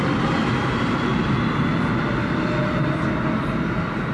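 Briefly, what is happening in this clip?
R160 subway train accelerating.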